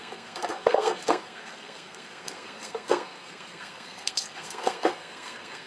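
Hands working the wire leads and lacing cord on an electric motor stator's copper windings: a few irregular bursts of rustling and light clinks over a steady background hiss.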